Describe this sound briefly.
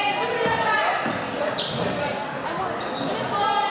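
A basketball being dribbled on a hard indoor court during play, short sharp bounces among several voices calling out in a large gym.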